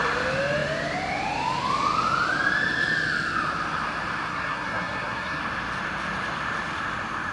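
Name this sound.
siren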